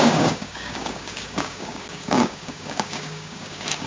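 Metal zipper of a Louis Vuitton Keepall 45 canvas travel bag being drawn closed. One loud zip comes at the start, followed by several shorter, quieter zips.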